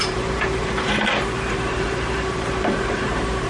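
A few light clicks and taps of hand and tool on the plastic parts of a 3D printer's toolhead, the sharpest about a second in, over a steady faint hum.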